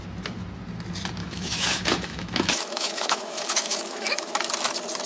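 A cardboard and plastic product box being opened by hand: irregular crinkling, scraping and small clicks. The handling gets busier about two and a half seconds in.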